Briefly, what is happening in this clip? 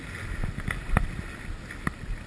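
Water washing and splashing along a sailboat's hull as it moves, with wind buffeting the microphone and a few small knocks scattered through it.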